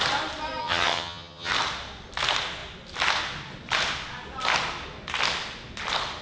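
Steady rhythmic claps or thumps in a large hall, one roughly every three-quarters of a second, with a voice heard briefly about half a second in.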